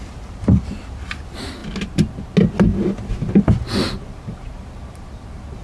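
Handling knocks and clicks as an ammeter/voltmeter panel is fitted against the laminated wall and its screws are started with a screwdriver: a handful of sharp knocks between about one and four seconds in, the loudest near the middle, with a little rubbing between them.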